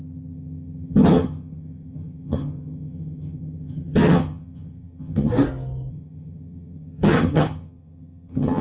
Sound effects > Objects / House appliances
METLHndl-Samsung Galaxy Smartphone, CU Big Metal Pot Lid, Open, Close Nicholas Judy TDC
A big metal pot lid opening and closing.
metal, big, Phone-recording, lid, open, pot, close, foley